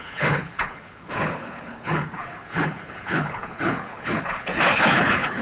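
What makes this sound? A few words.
steam locomotive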